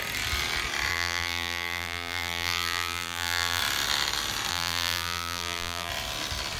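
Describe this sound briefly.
Premier One electric sheep-shearing clippers running steadily as the comb and cutter work through the ram's fleece.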